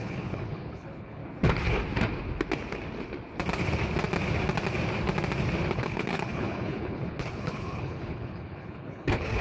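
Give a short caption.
A professional aerial fireworks display: shells going off in rapid succession, many sharp bangs over a continuous rumble and crackle of bursts.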